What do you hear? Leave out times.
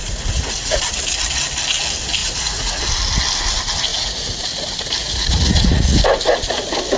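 Garden hose pistol-grip nozzle spraying water onto a mower, a steady hiss of spray and splashing, with a couple of dull low thumps.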